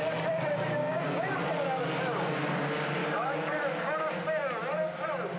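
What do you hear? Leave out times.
A pack of IMCA sport compact race cars racing on a dirt oval, their four-cylinder engines running hard together, with the pitch rising and falling continuously as the cars accelerate and back off through the turns.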